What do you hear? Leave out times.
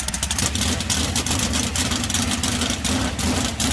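A 410-cubic-inch Gaerte V8 sprint car engine running at idle through its exhaust headers during a pre-race engine check, its firing rapid and steady.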